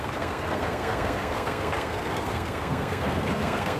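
Steady rain falling on the water of a fish pond: a dense, even hiss.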